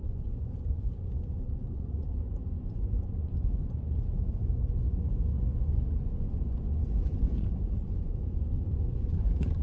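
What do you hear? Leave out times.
Car driving on a snow-covered road, heard from inside: a steady low rumble of engine and tyres, with a few faint clicks scattered through it.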